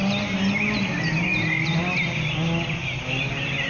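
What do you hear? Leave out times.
A low, steady engine drone whose pitch shifts a little now and then, with small birds chirping over it.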